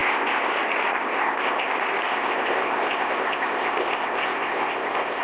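A large seated audience applauding: dense, steady clapping that slowly dies down.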